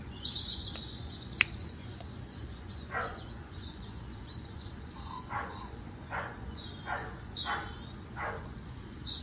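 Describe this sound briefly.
Birds chirping and calling again and again over a steady low rumble of outdoor ambience.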